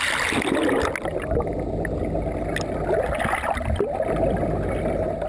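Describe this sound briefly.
Water rushing and gurgling past a camera held underwater at the bow of a moving boat, heard muffled through the housing, over a steady low boat engine drone.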